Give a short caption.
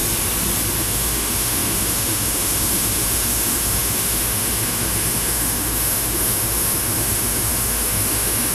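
Harbor Freight double-action, suction-feed airbrush spraying paint.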